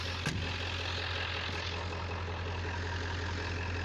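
1997 Ford F350's 7.3 Powerstroke turbo-diesel V8 idling steadily, with one sharp knock about half a second in.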